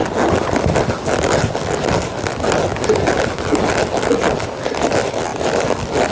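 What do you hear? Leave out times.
Horse's hooves loping on soft arena dirt, a run of faint irregular thuds, with rustling and crinkling close to the microphone.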